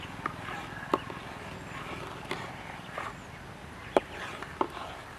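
A ladle stirring colostrum in an aluminium pot over a small wood fire: a handful of irregular sharp clicks and taps over a low steady background.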